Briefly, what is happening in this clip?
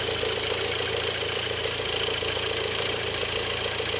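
MK5 Golf GTI's 2.0-litre turbocharged four-cylinder engine idling steadily at operating temperature, an engine the owner says has a timing issue.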